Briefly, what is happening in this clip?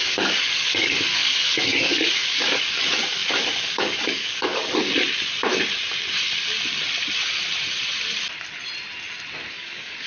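Meat, garlic and ginger sizzling in a metal wok.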